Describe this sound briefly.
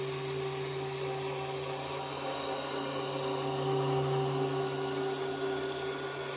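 CNC machine spindle running steadily as its long thin cutter mills polystyrene foam.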